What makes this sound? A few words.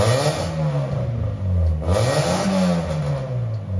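car engine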